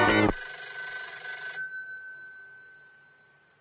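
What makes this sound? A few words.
telephone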